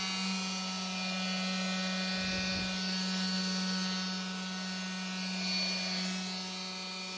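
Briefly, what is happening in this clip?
A triangular detail sander switches on and its motor whines up to a steady hum.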